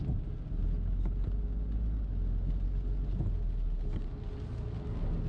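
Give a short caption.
A car driving on wet city streets, heard from inside the cabin: a steady low rumble of engine and tyres, with a few light ticks.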